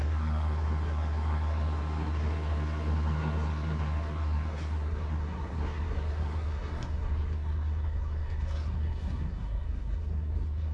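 Steady low drone of a stationary diesel passenger train's engines, with a few faint clicks in the middle.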